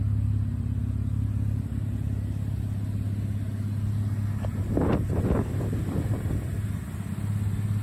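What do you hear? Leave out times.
A steady low mechanical hum from a running motor, unchanging throughout.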